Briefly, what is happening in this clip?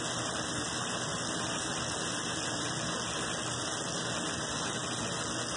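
Bathroom faucet left running into the sink: a steady, even hiss of water that does not change.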